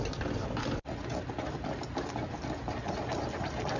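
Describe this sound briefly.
Wooden spatula stirring thick cashew paste in a metal kadhai: a fast, steady run of scraping and tapping against the pan as the ground cashews are worked into the sugar syrup.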